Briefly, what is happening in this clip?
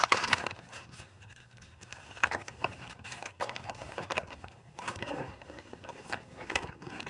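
Plastic packaging crinkling, with small plastic pieces clicking and rattling, as hands rummage through a plastic kit tray in irregular bursts.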